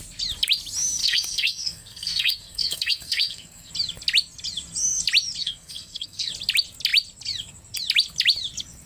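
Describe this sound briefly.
Bar-winged prinia (ciblek) calling.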